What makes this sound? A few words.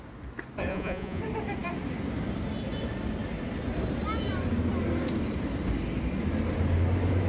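street traffic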